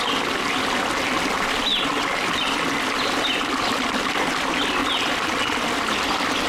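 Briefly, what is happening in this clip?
Steady trickling and babbling of running stream water.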